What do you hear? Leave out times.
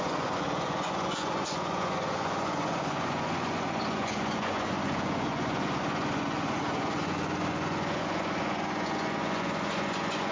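Craftsman riding lawn tractor's engine running steadily.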